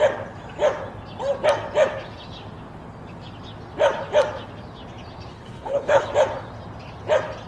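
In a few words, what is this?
dog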